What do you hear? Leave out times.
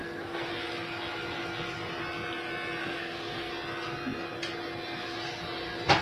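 Electric pet hair clippers running with a steady hum as they shave a dog's coat.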